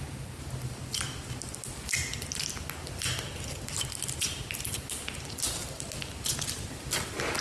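Clear, sticky slime being scraped out of a ceramic dish and dropping into a glass bowl, making a run of irregular sharp clicks and pops as it peels away.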